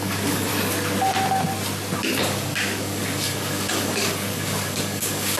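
Light clicks and taps of a feeding spoon and small bowl against a baby walker's plastic toy tray, a handful at irregular times over a low steady hum.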